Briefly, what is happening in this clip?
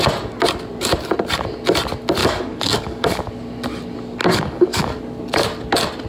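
Chef's knife chopping an onion on a wooden cutting board.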